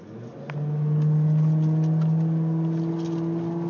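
Ford pickup truck's engine coming up in revs about half a second in, then held at a steady pitch under load as the truck climbs a sand hill.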